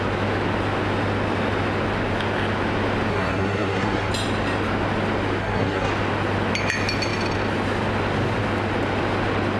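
Steady rushing noise and low hum of commercial kitchen ventilation. A spoon clinks twice against a metal bowl, about four and a half and six and a half seconds in, the second with a short ring.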